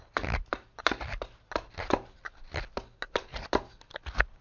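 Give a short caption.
Hand carving tool cutting wood in repeated short strokes.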